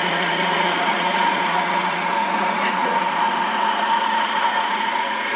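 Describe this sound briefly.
Hand-held turning tool cutting a thin spindle turning on a wood lathe: a steady rough scraping over the lathe's steady whine.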